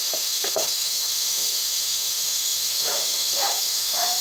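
Minced pork and vegetables sizzling in a pan on the stove, a steady hiss, with a single light click of the metal spatula about half a second in.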